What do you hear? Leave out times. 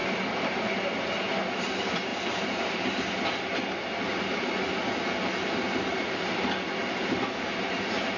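New York City subway train running, heard from inside the car: a loud, steady rumble of wheels on rail, with scattered sharp clicks.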